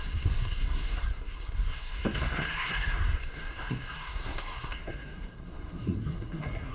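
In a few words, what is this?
fishing reel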